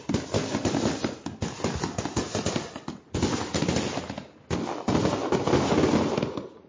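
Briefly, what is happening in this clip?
Fireworks display going off.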